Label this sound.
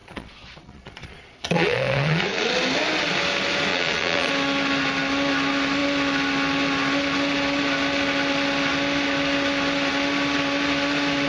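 blender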